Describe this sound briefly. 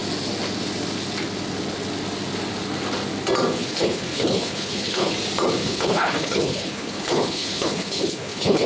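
Stir-frying in a wok over a gas burner: steady sizzling.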